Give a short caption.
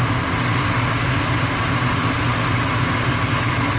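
Workshop machinery running steadily: a low, even hum with a hiss over it that does not change.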